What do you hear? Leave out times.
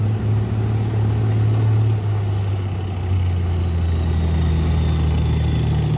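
Heavy tracked armoured vehicles' diesel engines running as they drive past.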